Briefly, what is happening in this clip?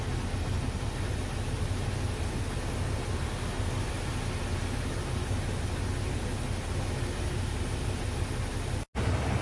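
Dry shelled corn pouring in a steady rushing stream down into a grated pit, over a low machine hum.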